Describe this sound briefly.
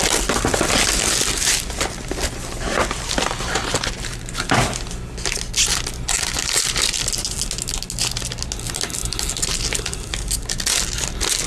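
Silver foil wrapper of a Topps Tier One trading-card pack crinkling and tearing open by hand, in several bursts.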